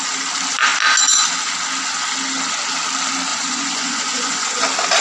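A bowl of spice paste tipped into a pan of sizzling masala, with sharp clinks of the bowl and spoon against the pan about half a second in; near the end a spoon stirs the frying paste through the masala, the sizzle growing louder. A steady low hum runs underneath.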